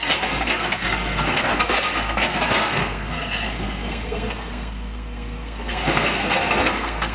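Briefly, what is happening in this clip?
Epiroc (Atlas Copco) hydraulic rock breaker on a Volvo 210 excavator hammering stone, a fast, steady stream of blows with a few short pauses.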